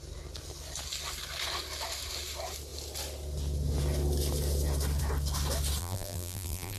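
Presa Canario dogs running through dry grass and leaf litter, with rustling and crackling footfalls and a dog panting as they come close. A low steady rumble comes in about halfway through.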